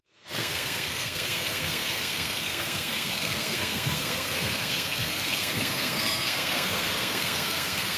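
Heavy rain pouring down steadily on a street, a dense even hiss. It cuts in after a momentary silence at the very start.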